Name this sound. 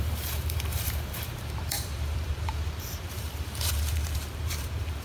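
syringe dart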